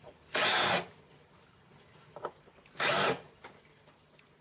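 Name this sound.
cordless drill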